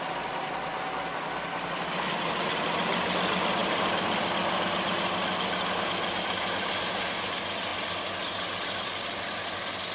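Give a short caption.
Class 42 Warship diesel-hydraulic locomotive D821 'Greyhound'.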